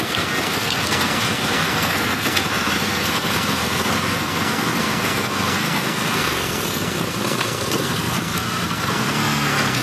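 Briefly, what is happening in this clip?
Hero XPulse 200 4V's single-cylinder engine running at low speed on a muddy trail.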